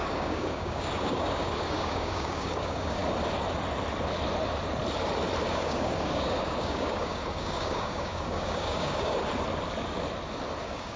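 Small waves washing in and out on a shingle beach, a steady surging hiss of water, fading out near the end.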